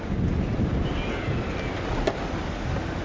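Wind buffeting the camera microphone, a steady rumble, with one sharp click a little past the middle.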